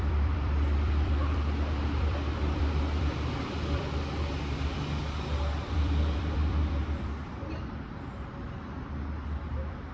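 A steady low rumble over a wide hiss of outdoor noise, easing off after about seven seconds.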